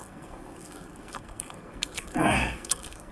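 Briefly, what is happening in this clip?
Close-miked chewing and biting of food such as jalebi: irregular wet mouth clicks and soft crunches.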